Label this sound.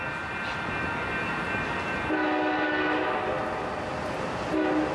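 train horn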